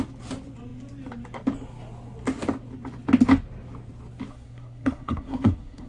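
Hands handling and opening a trading-card box: a scattering of short clicks, taps and scrapes of cardboard, the loudest cluster a little past halfway and a few more sharp clicks near the end, over a steady low hum.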